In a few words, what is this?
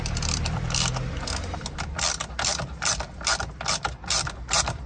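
ratchet wrench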